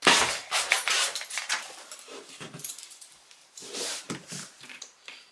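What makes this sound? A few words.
dog harness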